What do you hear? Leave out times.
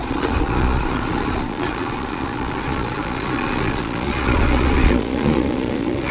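Diesel engines of a bulldozer and dump trucks running steadily on earthmoving work.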